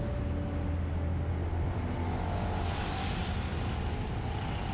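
Road traffic: motor vehicle engines running with tyre noise, swelling as a vehicle passes close by about halfway through.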